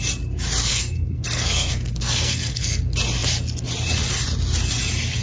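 Straw hand broom brushing along a poultry house water line pipe, a bristly scrubbing sound in repeated strokes about once a second, over a steady low hum.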